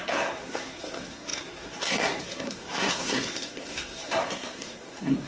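Scissors and hands working at a cardboard box to cut it open: a scattered series of short clicks, scrapes and knocks, about half a dozen in all.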